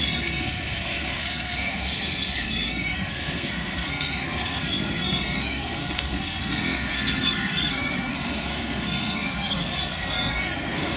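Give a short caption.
Freight train of hopper wagons rolling slowly away on the track.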